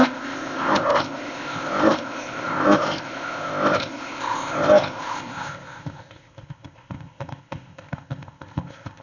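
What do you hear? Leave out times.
Hand-held immersion (stick) blender mixing raw soap batter with ground coffee, bringing it toward a thicker consistency.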